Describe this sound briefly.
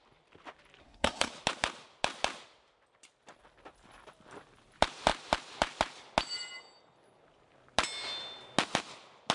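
Handgun fire on a practical-shooting stage: shots mostly in quick pairs, in three strings with short pauses between them as the shooter moves.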